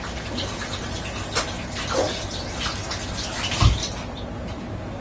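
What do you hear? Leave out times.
Water running from a kitchen tap.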